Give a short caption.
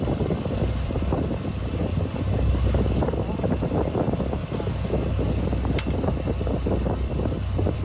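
A boat's engine running steadily, a loud low rumble heard from on deck.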